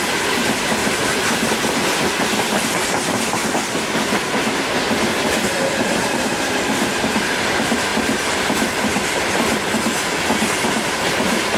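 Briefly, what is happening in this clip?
Freight train of open gondola wagons rolling past, a steady clatter of wheels over the rail joints.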